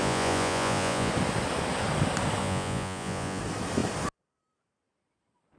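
Sea waves breaking and washing up on a sandy beach, mixed with wind noise on the microphone; the sound cuts off suddenly about three and a half seconds in.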